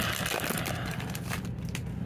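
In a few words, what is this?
foil wrapper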